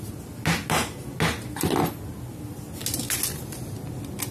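Plastic mini 4WD chassis and its propeller shaft being handled and fitted together: a handful of sharp clicks and knocks in the first two seconds, then lighter ticks.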